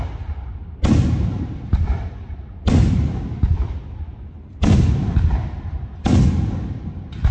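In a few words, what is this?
fireworks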